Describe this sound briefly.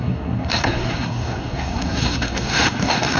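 Paperboard takeout box being handled.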